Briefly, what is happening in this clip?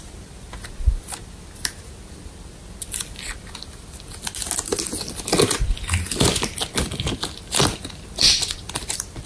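Close-up handling sounds of plastic wrapping being crinkled, peeled and torn off a lump of red slime material by hand, in sparse clicks and rustly clusters.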